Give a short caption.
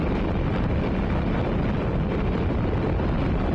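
Heavy wind buffeting the microphone of an open-cockpit light aircraft in flight, over the steady running of its engine.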